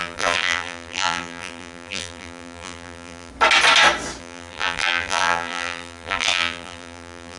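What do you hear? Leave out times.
Metal eating utensils clattering and scraping against a tabletop grill plate and dishes while food is picked up and moved, in several short bursts.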